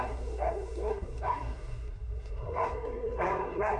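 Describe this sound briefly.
A dog howling: long drawn-out howls that sag slowly in pitch.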